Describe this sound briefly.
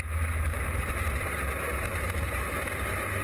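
Austin Seven racing car's small four-cylinder engine running hard under load, heard close from on board with a steady rush of wind and road noise.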